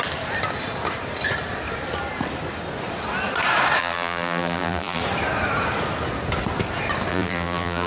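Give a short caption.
Badminton rally.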